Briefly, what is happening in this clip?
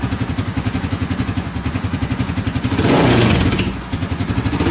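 Rusi Classic 250 motorcycle engine idling through its aftermarket exhaust with a newly fitted silencer (dB killer), blipped with the throttle several times in short revs that fall back to idle. This is the exhaust note with the silencer in, fitted to make the bike quieter.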